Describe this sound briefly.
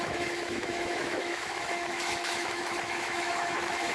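Passenger train running at speed, heard from an open coach doorway: a steady rush of wheel and track noise.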